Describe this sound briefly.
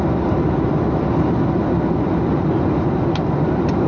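Steady cabin noise of a Boeing 737-800 in flight: an even, low rumble of engines and airflow around the fuselage.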